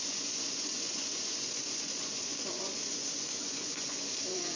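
Whole capelin shallow-frying in hot oil in a cast-iron skillet: a steady, bright sizzle, with a single light tap about three and a half seconds in.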